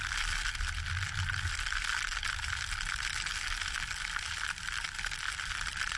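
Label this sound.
skiing wind noise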